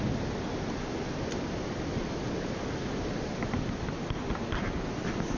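Steady rush of ocean surf mixed with wind noise on the microphone, with a few light clicks in the second half.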